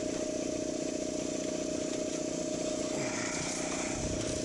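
An engine idling steadily: a constant hum with one strong steady tone.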